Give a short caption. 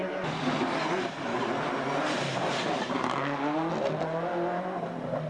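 Subaru Impreza WRC rally cars' turbocharged flat-four engines at full throttle on a tarmac stage, climbing in pitch and dropping back at each gear change. Several short passes are cut together.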